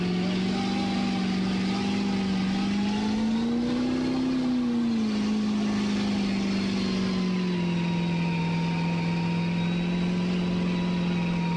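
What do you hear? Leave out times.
Mud bogging mega truck's engine held at high, steady revs as the truck churns through deep mud on tractor tires.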